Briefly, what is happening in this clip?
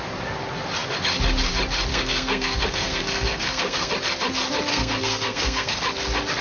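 Hand saw cutting through a dry tree branch with quick, even back-and-forth strokes.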